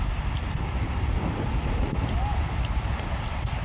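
Low rumble of wind and handling on a phone microphone, with soft, irregular footsteps on sand.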